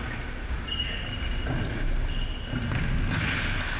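Futsal in a large sports hall: ball thuds and players' shoes giving short, high squeaks on the wooden court, echoing in the hall.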